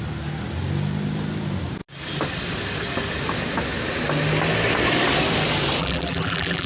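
Hammer knocking on a wooden table-frame rail, a series of sharp taps about two a second starting just after a brief cut about two seconds in, over steady background noise.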